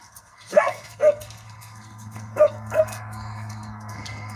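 Dogs barking: four short barks in two quick pairs, over a low steady hum.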